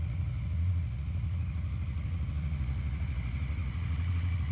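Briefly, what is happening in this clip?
Honda CRF1000L Africa Twin's 998 cc parallel-twin engine idling steadily.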